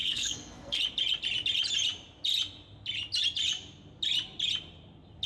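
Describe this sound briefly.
Budgerigars chirping.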